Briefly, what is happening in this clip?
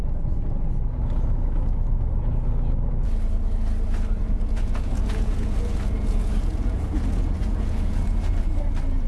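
Sleeper bus engine running, a steady low rumble heard from inside the cabin, with a few light knocks.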